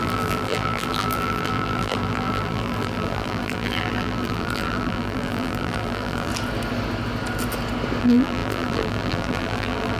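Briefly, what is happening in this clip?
Close-miked mouth sounds of eating.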